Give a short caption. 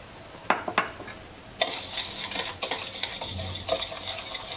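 Egg yolks and sugar being beaten by hand in a plastic bowl.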